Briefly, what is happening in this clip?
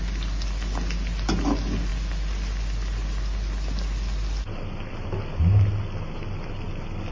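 Chicken pakora pieces deep-frying in hot oil in a metal kadai: steady sizzling and crackling, with sharper clicks and knocks as a slotted spoon stirs and lifts the pieces against the pan.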